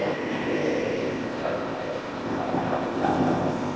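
People talking in conversation, with a steady background noise under the voices.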